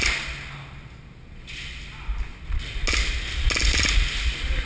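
Airsoft pistol firing: a single sharp crack just after the start, then three more in quick succession around three to four seconds in, over low rumbling handling and movement noise.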